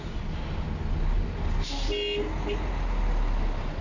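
Low engine rumble of jammed traffic heard from inside a car, with a short hiss and then a brief vehicle horn toot about two seconds in, followed by a second, shorter toot.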